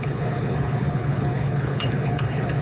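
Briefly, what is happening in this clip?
Metal spoon clinking lightly against a ceramic bowl and plate while dressing is spooned out.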